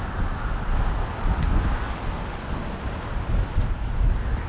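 Wind buffeting the microphone over the steady rush of road traffic crossing the adjacent highway bridge.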